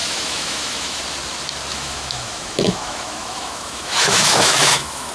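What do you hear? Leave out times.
Cardboard product boxes slid and set down on a wooden tabletop: two long scraping swishes.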